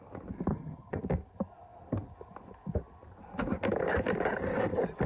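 Close knocks and rubbing on a phone's microphone from handling the phone, irregular at first, then a dense scraping, knocking stretch about three and a half seconds in.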